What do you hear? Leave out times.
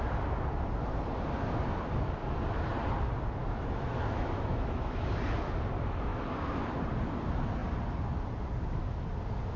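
Jeep Renegade driving on paved road: a steady rumble of road noise.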